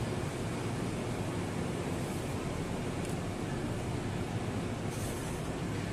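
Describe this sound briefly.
Steady loud rumble and low hum of an underground train platform beside standing passenger trains.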